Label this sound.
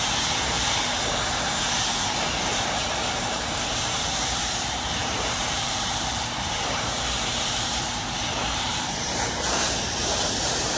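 hair dryer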